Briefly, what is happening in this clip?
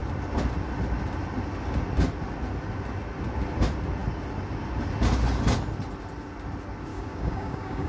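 Inside the patient compartment of a moving ambulance: a steady low rumble of engine and road noise, with the body rattling and clunking over bumps.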